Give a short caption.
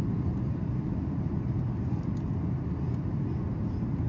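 Steady low rumble inside the cabin of a Boeing 737 MAX 8 airliner during its approach: engine and airflow noise heard from a seat in the cabin, with no changes in level.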